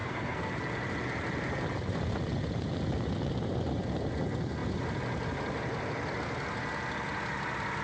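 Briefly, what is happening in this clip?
Irisbus Ares bus's diesel engine idling steadily, heard close up at the open engine bay.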